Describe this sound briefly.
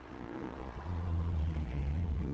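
A motor vehicle's engine pulling away.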